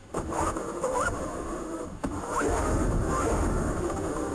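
Electric motor and geared drivetrain of a Feiyue Eagle RC buggy whining up in pitch in several short throttle bursts as it pulls away from standstill, over a low rumble of the car rolling on rough ground. A single sharp click about two seconds in.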